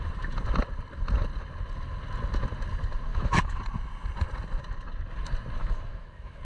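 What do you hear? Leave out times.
A downhill mountain bike descending a rough dirt trail at speed: wind rumbles on the rider-mounted camera's microphone, and the bike clatters with sharp knocks and rattles as it hits bumps.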